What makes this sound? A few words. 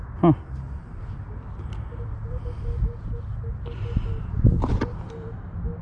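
metal detector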